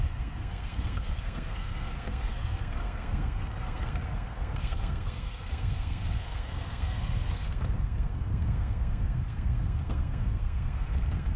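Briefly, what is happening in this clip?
Wind buffeting a GoPro microphone on a moving road bike: a steady low rumble with a hiss over it.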